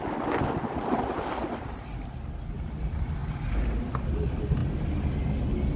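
Low, steady rumble of a car driving along a paved road, heard from inside the cabin, with a couple of brief gusts of noise about half a second and half a second in.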